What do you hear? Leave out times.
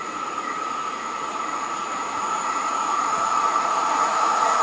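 An EP09 electric locomotive hauling a long rake of Russian Railways (RZD) passenger coaches passes through the station. The sound builds as it approaches, with steady whining tones over the rumble.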